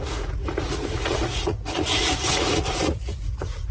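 Trend powered respirator hood being handled and put on: plastic rustling and rubbing with a few sharp clicks, over a low steady hum.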